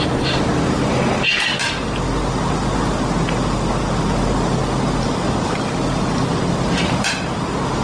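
A few short knocks and clicks over a steady low hum: a pair about one and a half seconds in, one about seven seconds in, and a sharper one near the end.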